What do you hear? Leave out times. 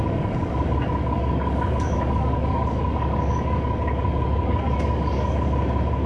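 Cabin noise inside a New Flyer XD40 transit bus: the Cummins L9 diesel engine's steady low rumble, with an even hum and a constant high thin whine over it.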